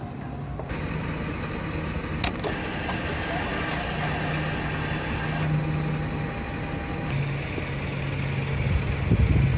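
Ducati Panigale 959 being switched on: a sharp click, then a high whine for about three seconds as the bike primes. Near the end an irregular low rumble grows louder as the Superquadro L-twin turns over and starts.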